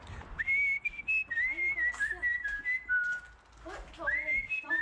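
A person whistling a tune: a string of high held notes that step up and down, with a short break about three seconds in. Footsteps on a hard floor tap underneath.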